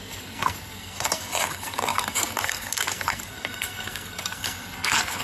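A cardboard drink box being opened and a sachet taken out: crinkling and crackling of paperboard and packet, in a run of sharp crackles from about a half to three seconds in and one more short burst near the end.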